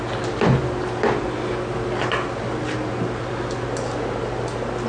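Knife and fork sawing into a bacon-wrapped stuffed pork chop in a clear plastic tray, the utensils giving three sharp clicks in the first couple of seconds and a few fainter ticks after.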